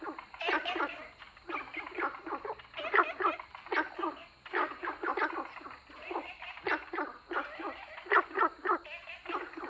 富陽自然生態公園, Taipei City, Taiwan - Frogs sound
In the park, Frog sound, Ecological pool
Zoom H2n MS+XY